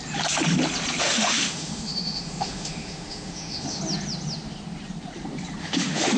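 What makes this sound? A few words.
fish splashing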